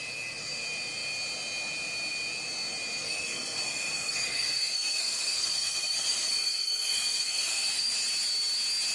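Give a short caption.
Sukhoi Su-27 fighters' twin AL-31F turbofan engines running at taxi power as the jets roll past, a loud rush with a steady high-pitched turbine whine.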